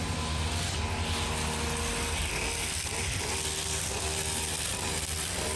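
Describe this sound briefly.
A vehicle engine running steadily, a low even hum with higher tones coming and going above it.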